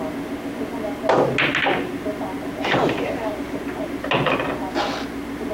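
Billiard shot on a pool table: a sharp clack of the cue ball being struck, then quick clacks of balls hitting one another, and a few more ball knocks a few seconds later. A steady low hum runs underneath.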